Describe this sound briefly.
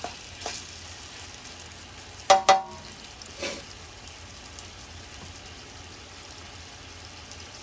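Cubed pork browning in hot oil in a pot, sizzling steadily.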